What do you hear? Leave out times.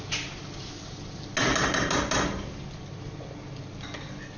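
Kitchen utensils and dishes clinking while cooking: a few light clinks.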